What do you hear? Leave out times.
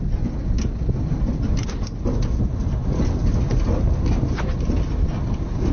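Safari vehicle driving along a rough dirt forest track: steady rumbling road noise with scattered rattles and knocks.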